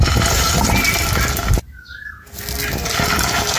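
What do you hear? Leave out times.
Egg-coated kabab patties sizzling and crackling in hot oil in a frying pan.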